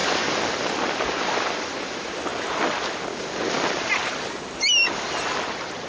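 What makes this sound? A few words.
wind and water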